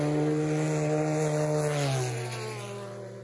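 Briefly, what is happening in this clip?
Snowmobile engine at full throttle on a grass drag run, holding steady high revs.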